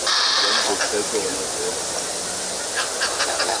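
A bird gives one harsh squawk, about half a second long, followed by a few short, high chirps near the end over soft background calls.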